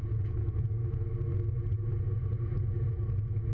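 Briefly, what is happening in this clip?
Car engine and road noise heard from inside the cabin while driving at speed: a steady low drone that barely changes in pitch.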